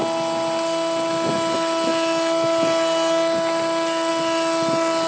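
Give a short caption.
A jointer and a thickness planer run with a steady motor whine while boards are fed through their cutterheads. Several cutting passes each add a loud hiss that comes and goes.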